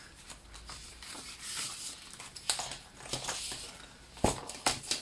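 Prop paper bills rustling as they are taken out of a cash binder and handled, with scattered soft clicks and one sharper click about four and a half seconds in.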